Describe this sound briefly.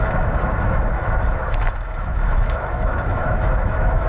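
Wind rushing over a GoPro action camera's microphone, with tyre and road noise, while riding a fixed-gear bicycle at race speed.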